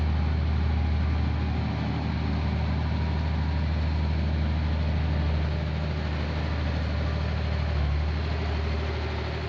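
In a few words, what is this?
tractor engine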